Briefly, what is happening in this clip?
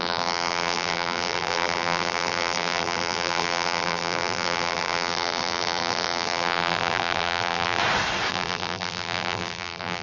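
Oxy-fuel torch flame hissing steadily while brazing cast iron with a flux-coated rod.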